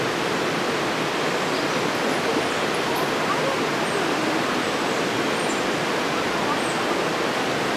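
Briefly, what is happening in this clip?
Steady rushing of a shallow, rocky river flowing over stones.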